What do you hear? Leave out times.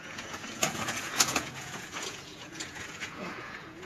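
White high-flyer pigeons flapping their wings.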